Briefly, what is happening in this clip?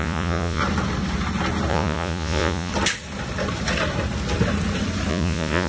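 Bulldozer's heavy diesel engine running under load, a deep steady drone.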